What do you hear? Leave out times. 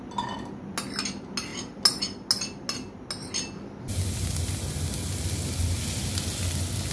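A quick run of sharp clinks as a bowl of sliced onions is emptied into a nonstick kadai.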